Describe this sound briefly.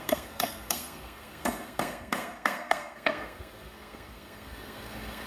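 Steel claw hammer driving a nail into a hardwood table top: a quick run of about eight ringing metal-on-metal strikes, a short pause, about seven more.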